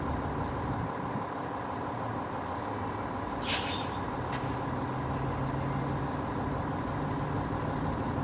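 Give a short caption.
Mariazellerbahn narrow-gauge electric train running, a steady rumble of wheels on rail.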